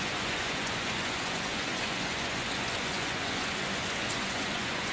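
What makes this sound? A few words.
rain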